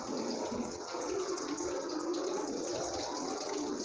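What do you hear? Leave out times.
Hot oil sizzling and crackling steadily around stuffed bitter gourds (karela) deep-frying in a pan.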